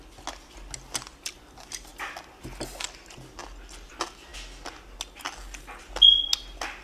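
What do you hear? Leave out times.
Close-up chewing of crunchy salad vegetables, a run of crisp crunches and bites.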